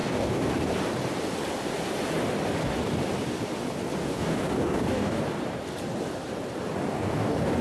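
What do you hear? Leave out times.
Ocean waves washing in.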